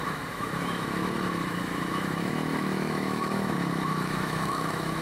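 Motor scooter engine and road noise heard from a moving motorbike in traffic, with other scooters around; the engine hum gets louder about one and a half seconds in.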